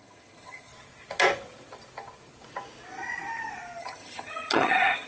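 A few sharp metallic clicks of a screwdriver on the engine's carburetor, the loudest about one and a half seconds in and just before the end. About three seconds in, a chicken calls in the background with one long pitched call that falls at its end, and a shorter call follows near the end.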